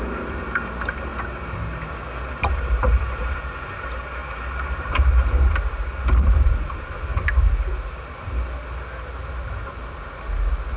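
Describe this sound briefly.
Wind and water rushing loudly over a Top Fuel hydroplane drag boat's onboard microphone as the boat decelerates on the water.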